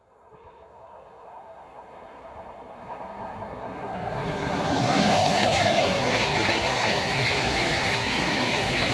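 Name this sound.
passenger train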